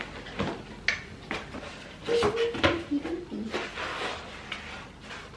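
Cardboard box and packaging being handled while a projector is unpacked: flaps rustling and scraping, with scattered knocks. The busiest, loudest handling comes about halfway through.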